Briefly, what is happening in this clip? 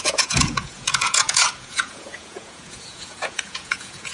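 Utility knife blade carving and shaving a crumbly block of soap: irregular clusters of crackly crunching and scraping strokes, with quieter pauses between them.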